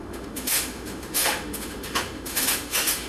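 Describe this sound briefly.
Scattered sharp clicks and knocks from someone moving about and handling things out of view.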